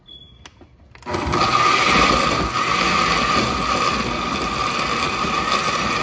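Oster countertop blender switched on about a second in, after a few faint clicks, then running steadily with a steady high hum as it grinds dried ancho chiles, onion and garlic in water into a purée.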